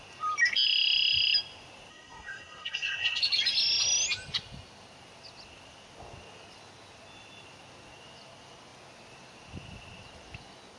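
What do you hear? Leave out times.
Male red-winged blackbird singing.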